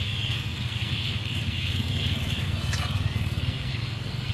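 A steady low engine drone, even and unbroken, with a constant hiss above it.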